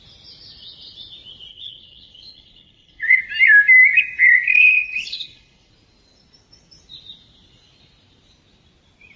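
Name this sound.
bird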